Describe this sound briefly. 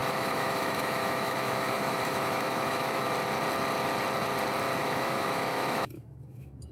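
Electric mixer grinder running at high speed, grinding whole almonds into powder in its jar.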